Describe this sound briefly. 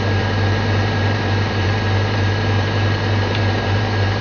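A steady low droning hum with a thin high tone held above it, unchanging throughout.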